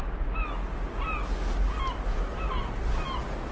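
Gulls calling: a steady run of short, curving calls, about three a second, over a faint low rumble.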